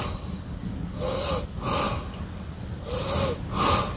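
A person breathing close to the microphone: a few slow, soft breaths in and out, some with a faint whistle.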